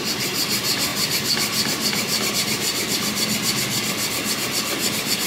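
A hand file rasping on a plastic model kit part in quick, even back-and-forth strokes, about five or six a second. The sound is faint, with most of it high up, as plastic is taken off the mating face to close a seam.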